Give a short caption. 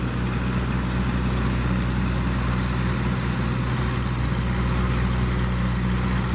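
A 1958 Massey Ferguson 35's four-cylinder Continental gas engine running steadily.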